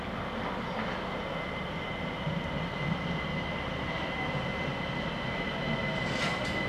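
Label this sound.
electric train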